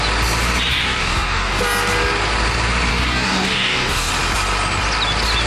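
Simulated diesel truck engine running steadily, with a short horn toot about one and a half seconds in and brief hisses about a half and three and a half seconds in.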